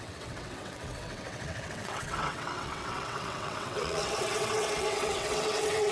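Electric mixer-grinder blending a milkshake in its plastic jar, the motor running steadily and growing louder, with a steady whine and a brighter hiss from about four seconds in.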